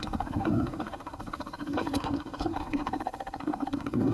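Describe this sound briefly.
Muffled underwater sound through a camera's waterproof housing: irregular short knocks and bubbling over a steady faint hum.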